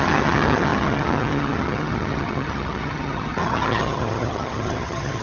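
Road traffic passing on a street: a steady rush of car noise with low rumble, loudest at the start and easing off. The background changes abruptly a little past halfway.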